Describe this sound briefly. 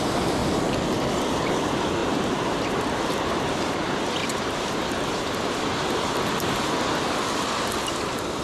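Ocean surf washing up the beach, with wind buffeting the microphone; a few faint ticks sound over it.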